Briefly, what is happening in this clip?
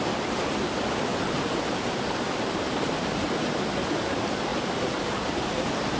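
Steady rush of water from a river falls: a loud, even hiss with no breaks.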